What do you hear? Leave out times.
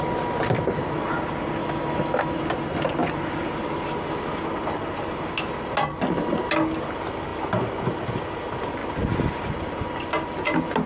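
Peterbilt 579 semi truck idling steadily while the air lines and electrical cord are hooked up to a tanker trailer.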